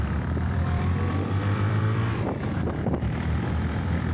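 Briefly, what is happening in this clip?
Motorcycle engine running with wind noise while riding.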